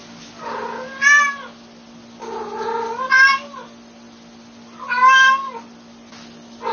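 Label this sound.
cat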